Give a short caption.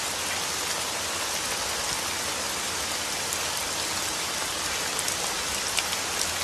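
Steady rain: an even hiss with scattered faint drop ticks, unchanging throughout.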